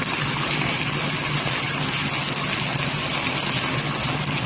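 Pot of chicken legs boiling in water: faint, steady bubbling with small pops.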